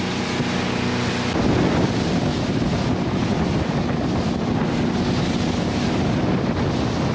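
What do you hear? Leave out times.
Small motorboat running at speed: a steady engine drone under heavy wind buffeting on the microphone and rushing water.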